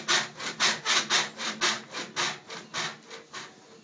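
Doorway baby jumper rasping rhythmically as it bounces on its straps, about three or four rasps a second, dying away near the end as the bouncing stops.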